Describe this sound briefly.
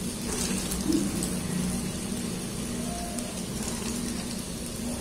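Urad dal batter balls deep-frying in hot oil: a steady, low sizzle and bubbling, with a few brief louder moments as more batter is dropped in.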